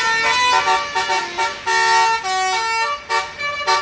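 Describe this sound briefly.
Basuri horn, a set of roof-mounted multi-note air horn trumpets on a tour bus, playing a tune: a quick run of held notes stepping up and down with short breaks between them.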